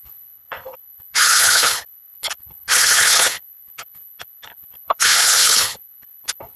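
Cordless power screwdriver running in three short bursts, backing out three fine-thread screws from the monitor's back cover, with small clicks of handling between the bursts.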